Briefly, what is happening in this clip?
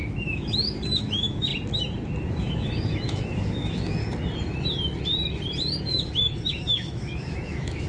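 Caged songbirds chirping and twittering in quick, overlapping bursts, over a steady low background rumble.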